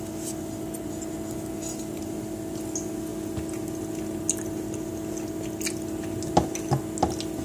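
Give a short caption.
A steady electrical hum.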